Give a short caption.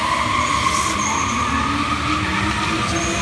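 Sports cars drifting in circles, their engines revving up and down constantly against continuous, wavering tyre squeal.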